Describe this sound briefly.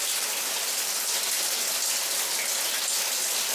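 Steady rain falling: a constant hiss with many small, sharp drop impacts scattered through it.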